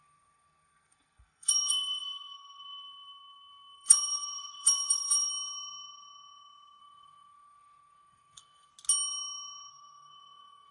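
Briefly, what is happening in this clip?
Chrome desk bell rung by a cat pressing its plunger with a paw: a ring fading as it opens.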